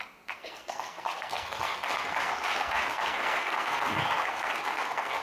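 Audience applauding. The clapping swells over the first couple of seconds, holds, then dies away near the end.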